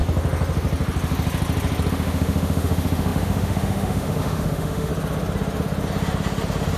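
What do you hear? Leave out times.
Heavy diesel engines running steadily.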